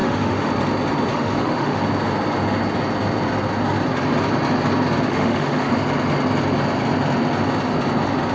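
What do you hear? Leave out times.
Steady, even background hum and hiss of a room, unchanging, with no distinct events.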